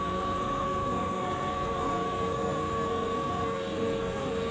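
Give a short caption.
Keihan 8000-series electric train standing at the platform, its onboard equipment giving a steady hum with a constant high tone over the underground station's background noise.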